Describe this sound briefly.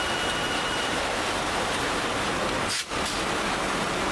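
Steady, loud machinery roar in a ship's engine room.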